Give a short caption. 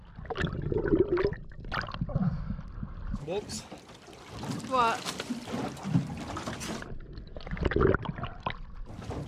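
Muffled underwater rumble and knocks from a freediver's camera during a spearfishing dive.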